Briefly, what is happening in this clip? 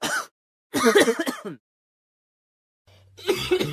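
A person coughing again and again: about fifteen short coughs and throat-clearings, each separate, with brief silences between them.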